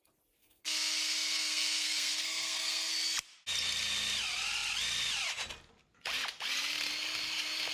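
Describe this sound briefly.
DeWalt cordless hammer drill boring through a steel plate held in a vise.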